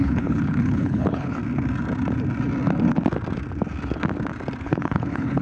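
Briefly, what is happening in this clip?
Wind buffeting a phone's microphone during a bicycle ride: a steady low rumble, with scattered clicks and knocks throughout.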